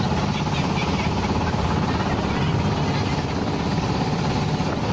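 Engine of a wooden motorboat running steadily under way, a loud, even rumble with a rapid pulse, heard from on board.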